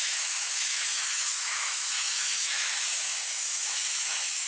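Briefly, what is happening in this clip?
High-pressure washer jet spraying in a steady, loud hiss onto raw mackerel and the concrete floor, blasting the fish flesh apart.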